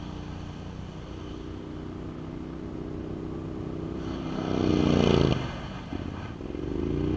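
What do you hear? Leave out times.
Max 6x6 amphibious ATV engine running as the machine drives across ice, fading as it moves off into the distance. It grows louder again.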